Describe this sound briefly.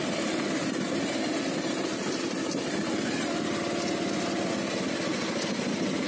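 Vehicle engine running steadily while travelling along a rough gravel road.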